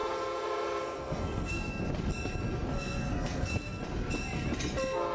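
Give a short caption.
Diesel locomotive's multi-chime air horn sounding the grade-crossing pattern of long, long, short, long blasts, heard from a car further back in the moving train. Under it runs the steady rumble and clickety-clack of the passenger car's wheels on the rails.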